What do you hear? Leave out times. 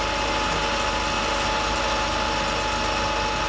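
Vehicle engine idling steadily, with a steady whine over it.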